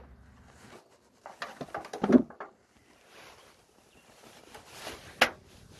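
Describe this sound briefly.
Knocks, scrapes and clunks of wooden beehive parts being handled as the hive is opened.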